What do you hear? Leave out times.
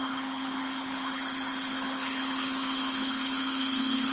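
Trim router on a Shapeoko 3 XXL CNC machine spinning with a steady whine, stepper motors whirring up and down as the gantry moves.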